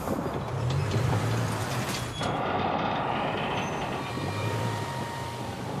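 Land Rover Discovery engine pulling under heavy load at low speed as it hauls a 110-tonne road train, mixed with the rumble of the heavy trailers rolling on the road. The sound changes abruptly about two seconds in.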